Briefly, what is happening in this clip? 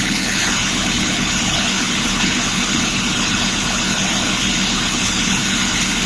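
Steady low mechanical hum throughout.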